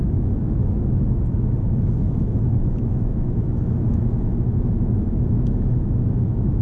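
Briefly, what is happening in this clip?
In-cabin sound of a 2013 Volkswagen Passat's 2.0 TDI four-cylinder turbodiesel on the move: a steady low engine drone under tyre and road rumble.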